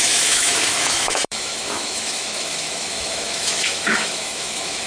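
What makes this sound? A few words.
faucet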